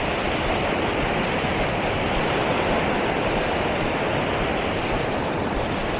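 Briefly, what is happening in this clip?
Small waves washing up and breaking along a sandy beach: a steady rushing hiss of surf.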